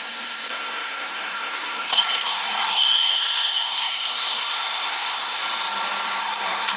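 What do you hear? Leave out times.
Clicks and knocks of aluminium stock being handled and set up.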